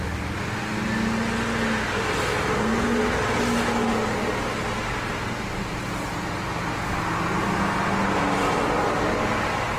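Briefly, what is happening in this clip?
Cars passing by: three swells of tyre and engine noise that rise and fade.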